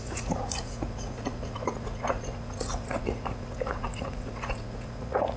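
A bite into a slice of double-crust stuffed pizza, then chewing with the mouth close to the microphone: faint, scattered small clicks and wet mouth sounds, with a slightly louder cluster near the end.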